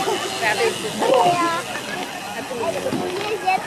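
Indistinct voices and chatter of people around a BMX start hill, over steady outdoor background noise.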